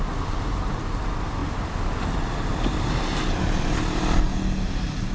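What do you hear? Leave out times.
Steady road and engine noise heard from inside a moving car, with tyres on a wet road.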